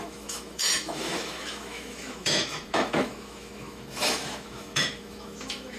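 Kitchen clatter: half a dozen sharp clinks and knocks of pans, dishes and utensils being handled, the loudest about half a second in and two and a half seconds in.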